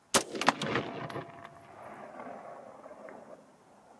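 A single shot from an AR-15 rifle in .223, about a third of a second in, followed by echoes that roll on and fade over the next few seconds.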